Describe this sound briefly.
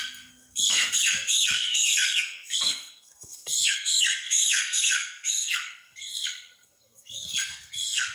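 Young chickens peeping in bursts of rapid, high-pitched calls, with short quieter gaps between the bursts.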